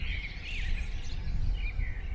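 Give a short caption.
Several birds chirping and trilling in overlapping calls, over a low rumble.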